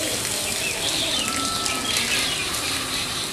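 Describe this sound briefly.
Birds chirping and calling, with short whistled notes that glide up and down, over a faint steady background hiss.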